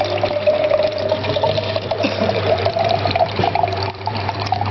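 Electric pomegranate juicer running with a steady hum, many small irregular clicks and crackles as the fruit is pressed, while juice pours from its spout into a glass jug.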